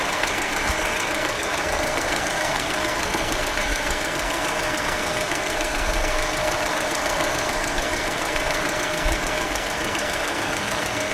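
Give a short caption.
Toyota 1600 EFI four-cylinder engine idling steadily with the battery disconnected, kept running by the alternator alone.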